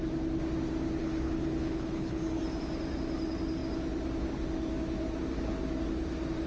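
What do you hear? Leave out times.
Canal tour boat's motor running steadily, a low rumble with a constant hum.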